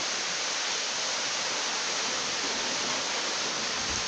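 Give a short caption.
Merdven-Tubyu waterfall pouring into the pool at the grotto mouth: a steady, even rush of falling water.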